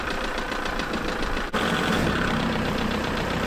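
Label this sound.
tractor engine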